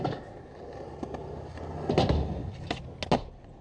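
Skateboard wheels rolling on concrete with a steady low rumble, broken by several sharp clacks of the board: the loudest about two seconds in and a sharp one near the end.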